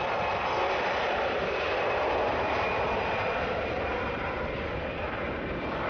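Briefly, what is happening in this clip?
Airbus A320's twin jet engines spooling up to takeoff thrust.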